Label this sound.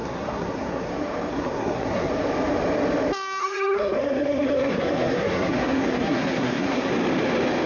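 freight train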